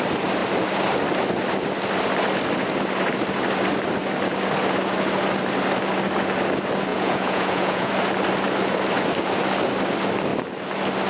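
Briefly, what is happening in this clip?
Wind buffeting the microphone and water rushing past the bow of a moving boat, a dense steady noise over a low steady drone.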